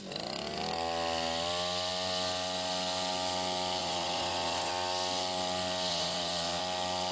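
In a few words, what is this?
brush cutter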